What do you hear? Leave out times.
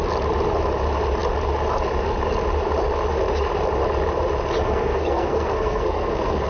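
Steady travel noise from a moving vehicle: a constant low rumble with an even mid-range drone that does not change.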